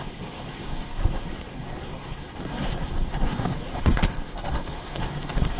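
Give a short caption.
Mountain bike riding fast down a dirt forest trail: a steady rumble of wind on the camera microphone and tyres on the ground, with the bike rattling.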